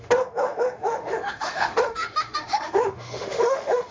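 A dog barking in a quick, repeated run of short barks, about three a second, worried barks at a toy dinosaur.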